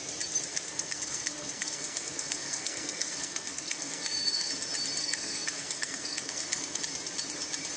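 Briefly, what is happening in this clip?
Automatic plastic-cutlery packing machine running: a steady, rapid mechanical clatter over a constant hum.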